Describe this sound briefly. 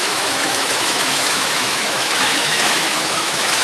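Water of a shallow rocky mountain stream running and splashing over stones: a steady rushing hiss.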